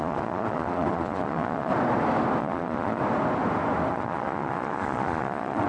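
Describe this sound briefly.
NJ Transit commuter train led by a GP40FH-2 diesel locomotive running through on the rails, a steady rumble of wheels and engine.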